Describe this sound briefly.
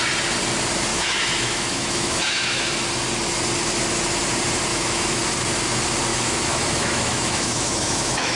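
Loud, steady hissing rush of workshop background noise.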